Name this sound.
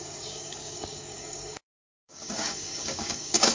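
cooking pot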